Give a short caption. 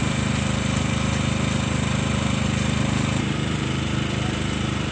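A small motor running steadily, a constant low hum with some hiss above it.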